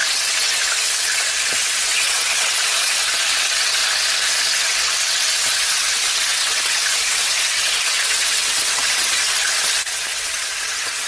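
Seasoned chicken leg and thigh pieces shallow-frying in hot oil in a pot, browning golden: a steady sizzle. It drops suddenly to a lower level about two-thirds of the way through.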